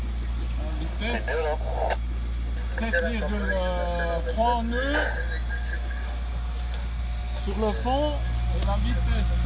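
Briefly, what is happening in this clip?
Sailboat's inboard engine running under way as a steady low hum.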